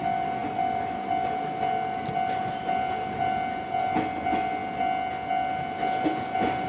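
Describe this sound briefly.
Level-crossing warning bell ringing in a steady repeating pulse.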